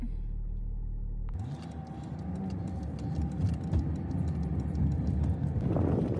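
Steady low hum inside a truck's cabin. About one and a half seconds in, it changes abruptly to a vehicle driving on wet city streets: engine and tyre noise, a brief rising engine tone, and many light ticks. Near the end it turns rougher and gustier, like wind on the microphone.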